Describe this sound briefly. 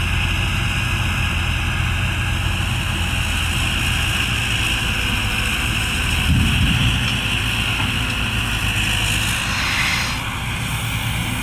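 Caterpillar 312B tracked excavator's diesel engine running under working load while it digs and swings buckets of soil, with a steady high whine over the engine rumble. One heavy thump stands out late on.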